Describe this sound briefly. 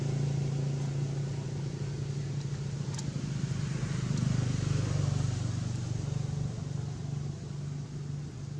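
Steady low hum of an engine idling.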